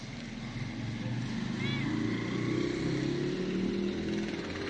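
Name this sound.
vehicle engine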